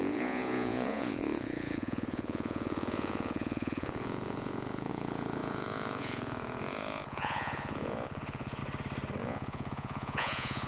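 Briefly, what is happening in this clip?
2021 GasGas MC450F dirt bike's 450 cc single-cylinder four-stroke engine running as it rides across sand, the revs rising and falling several times.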